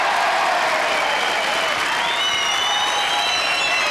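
Studio audience applauding, loud and steady, with high-pitched cries rising over the clapping from about halfway through.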